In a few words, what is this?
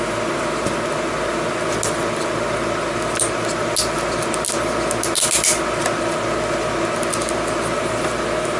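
cable connector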